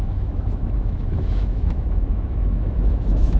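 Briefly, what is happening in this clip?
Toyota vehicle driving on a gravel forest road, heard from inside the cab: a steady low rumble of engine and tyres on the unpaved surface, with a few faint ticks now and then.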